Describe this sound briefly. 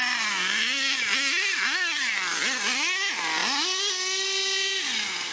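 Nitro engine of a Savage X RC monster truck fitted with a K5.9 engine, running hard. Its high, buzzy engine note rises and falls over and over as the throttle is worked, with two long climbs to a high whine.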